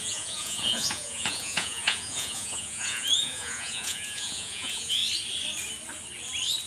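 Outdoor ambience of birds chirping in short rising calls over a steady, high insect drone, with scattered light clicks.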